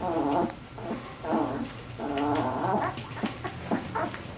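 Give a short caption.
Young puppies whimpering faintly.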